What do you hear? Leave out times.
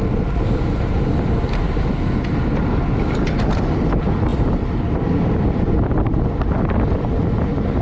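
Wind buffeting the microphone of a camera on a road bike ridden at race pace, a steady rush with the hum of tyres on asphalt beneath it and a few faint clicks.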